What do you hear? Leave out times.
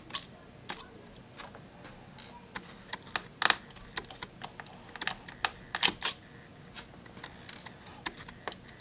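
Scattered light clicks and taps at an irregular pace, from small repair tools and fingers working on an opened laptop's metal parts, screws and connectors.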